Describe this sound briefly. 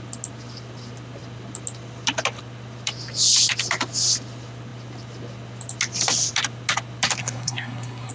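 Typing on a computer keyboard: quick key clicks in short irregular bursts with pauses between them.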